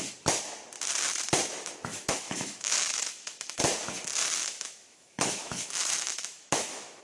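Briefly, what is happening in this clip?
Aerial fireworks going off: sharp bangs in quick clusters, with crackling and hissing between them and a few brief lulls.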